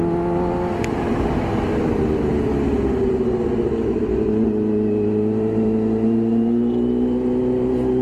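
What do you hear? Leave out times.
Kawasaki Ninja H2's supercharged inline-four engine running under way, heard from the saddle.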